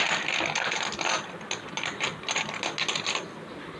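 Spellex Junior plastic letter tiles clicking and clattering against each other as a hand stirs through them in the game box to draw one. A quick, irregular run of light clicks that stops about three and a half seconds in.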